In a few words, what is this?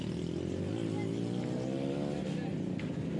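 motorcycle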